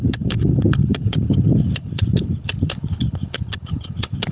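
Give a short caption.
A pointed metal bar picking and scraping at wet, muddy rock around an embedded stone: rapid sharp clicks and taps with wet squelching.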